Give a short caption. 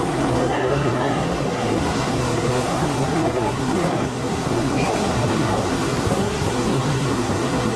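Tobu local electric train running along the line, heard from the front of the train: steady noise of wheels on rails and the moving train.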